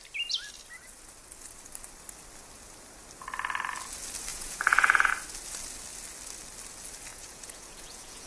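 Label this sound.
frog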